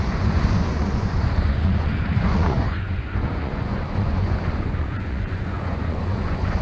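Wind rushing over the microphone of a camera on a paraglider in flight, a steady, rumbling buffet of airflow.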